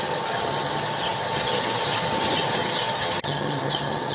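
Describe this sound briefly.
Rasam boiling vigorously in a steel pot on a gas stove.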